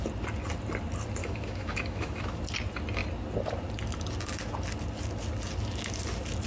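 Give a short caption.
Close-miked eating of a crispy Puringkle fried chicken drumstick.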